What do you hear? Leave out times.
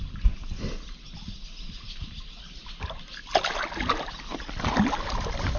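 Irregular splashing and sloshing of shallow water as a freshwater drum (sheepshead) is released by hand at the shoreline.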